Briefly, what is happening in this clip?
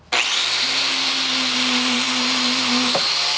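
Knocks and clicks as a hatchet is clamped in a steel bench vise.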